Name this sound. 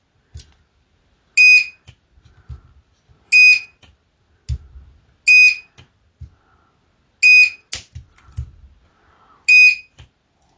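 spot welder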